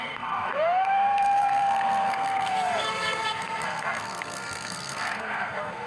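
A man's voice over the arena loudspeakers stretching one word into a long call: it slides up, holds one note for about two seconds, then falls away. Crowd noise runs underneath.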